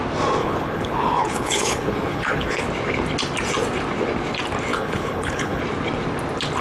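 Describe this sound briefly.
Close-miked eating of army base stew with rice: chewing and mouth noises with many irregular small clicks of spoon and chopsticks against the bowl and pot.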